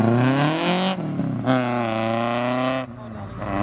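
Mk1 Volkswagen Jetta's engine accelerating hard through the gears: the note climbs, drops back at a gear change about a second in, climbs again, and drops at a second change about three seconds in.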